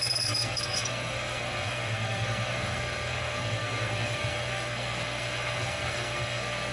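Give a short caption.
A new 1.5 HP Water Ace sprinkler pump motor running steadily with a low hum and a thin high-pitched squeak, which sounds kind of like a bearing.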